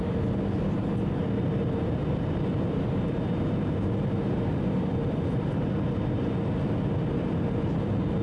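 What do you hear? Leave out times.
Cabin noise inside an Airbus A320 on descent for landing, heard from a seat over the wing: a steady drone of the engines and rushing air, with a steady low hum running through it.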